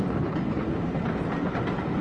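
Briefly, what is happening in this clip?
Railway coaches rolling past close by, their wheels clicking over the rail joints, the sound fading as the last coach goes.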